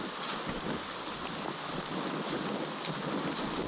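Steady hiss of rain falling on dense forest foliage, with a few faint drops ticking close by.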